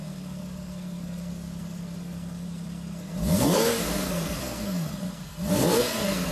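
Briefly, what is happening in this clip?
Porsche 991 Carrera S flat-six through an ARMYTRIX valve-controlled aftermarket exhaust.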